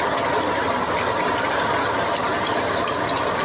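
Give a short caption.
Dried anchovies sizzling and crackling steadily in hot oil in a wok as they are fried dry, with a faint steady tone beneath.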